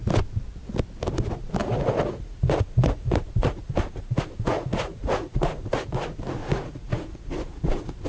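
Makeup sponge patted and pressed against the ears of an SR3D binaural microphone, a few sticky, suction-like pats a second, each with a low thump. A short stretch of soft rubbing comes about a second in.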